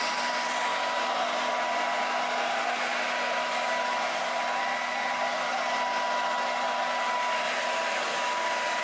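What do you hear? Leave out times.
Handheld hair dryer blowing without a break: a steady rush of air with a thin steady whine from its motor, drying a crackle glaze paint coat so the cracks form.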